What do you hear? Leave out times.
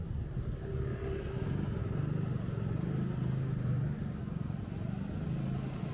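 Street traffic.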